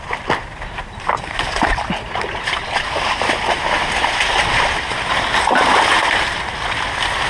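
Splashing and sloshing in thick pond pads as a hooked largemouth bass is worked in and reached for by hand, with leaves rustling and scattered sharp clicks. A louder flurry of splashing comes about six seconds in.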